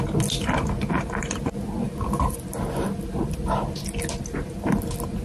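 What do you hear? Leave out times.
A person chewing and crunching chalk coated in wet clay paste close to the microphone: irregular crunches and mouth clicks, some sharper bites standing out.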